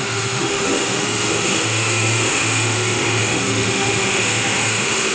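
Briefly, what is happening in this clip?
A steady mechanical whir with a low hum.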